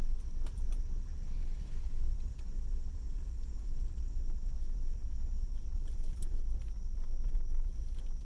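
Inside a vehicle's cab while driving slowly over a dirt and gravel track: a steady low rumble from the engine and tyres, with scattered small clicks and rattles and a faint steady high whine.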